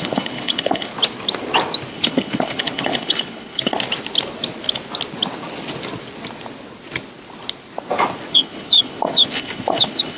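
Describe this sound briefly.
Newly hatched Icelandic chicks peeping in runs of short, high chirps, with the broody hen's low clucks scattered among them.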